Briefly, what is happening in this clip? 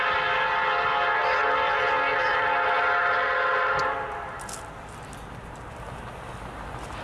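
Nathan Airchime P5 air horn on a Norfolk Southern GE AC44C6M locomotive sounding the long, long, short, long grade-crossing signal.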